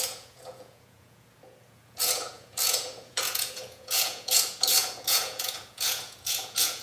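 Hand ratchet wrench worked back and forth on a bolt at the throttle body of a Toyota 4A-GE engine. Two short strokes, a pause, then about a dozen quick even strokes, roughly two and a half a second.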